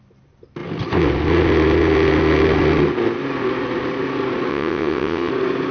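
Electric kitchen blender switched on about half a second in, its motor running at speed as it blends a liquid mixture, settling to a slightly quieter, steadier pitch partway through, then cutting off suddenly near the end.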